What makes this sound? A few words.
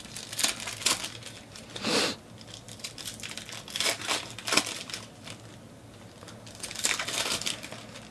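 card pack wrapper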